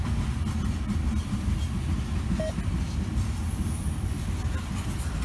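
Freight train of open-top hopper cars rolling past, a steady low rumble of steel wheels on rail.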